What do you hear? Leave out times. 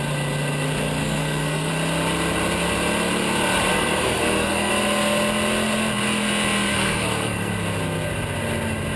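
Vintage stock car's engine heard from inside the cabin at racing speed.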